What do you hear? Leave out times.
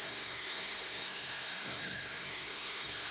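Turret lathe cutting a metal part.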